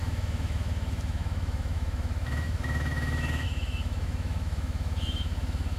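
Engine of a small vehicle running steadily up close: a fast, even low throb. A brief high tone sounds about two and a half seconds in.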